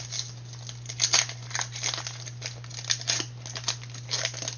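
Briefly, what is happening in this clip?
Panini Mosaic trading-card packs being torn open and handled.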